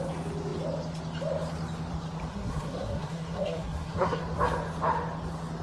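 A dog barking repeatedly: a run of small barks, then three louder barks in quick succession about four seconds in, over a steady low hum.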